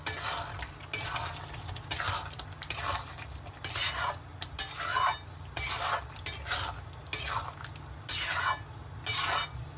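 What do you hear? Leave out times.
Metal spatula scraping and clinking against a metal wok as chicken pieces are stirred into thick gravy.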